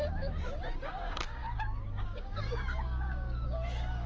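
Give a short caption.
Inside a four-wheel-drive bus on a rough bush track: the engine drones low and steady, its note stepping up and down a few times, under passengers' excited chatter and laughter.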